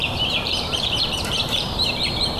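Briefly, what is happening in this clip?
Gulab jamun dough balls frying in hot oil in a pan.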